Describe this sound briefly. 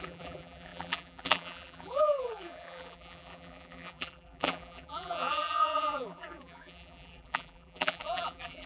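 Skateboards rolling on rough asphalt, with repeated sharp clacks of tails popping and boards slapping down on landings and bails. Loud shouts and whoops break in.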